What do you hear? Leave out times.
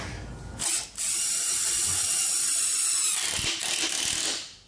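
Cordless drill driving a GRK screw through a metal standoff base into OSB: a few short, stop-start bursts and clicks.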